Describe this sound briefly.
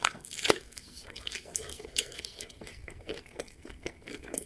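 A person biting into and chewing a big breakfast burger built on a lightly toasted everything bagel.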